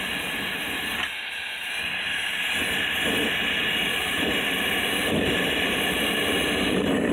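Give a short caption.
Propane burner of a Devil Forge melting furnace running at full blast, a steady jet-engine-like roar, with flame blowing out of the lid's vent.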